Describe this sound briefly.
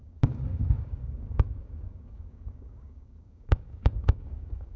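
Japanese aerial firework shells bursting one after another.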